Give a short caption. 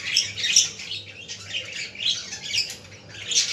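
Several budgerigars chattering: many short, high chirps and squawks overlapping without a break.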